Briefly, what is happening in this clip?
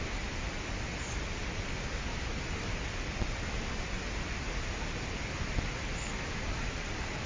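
A steady, loud hiss fills the sound.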